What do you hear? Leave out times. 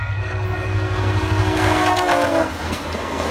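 VIA Rail passenger train passing at speed, its locomotive horn sounding as it approaches.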